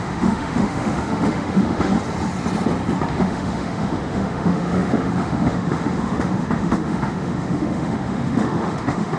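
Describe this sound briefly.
Southern Railway steam locomotive No. 1638 pulling away from a standstill with loud exhaust chuffs.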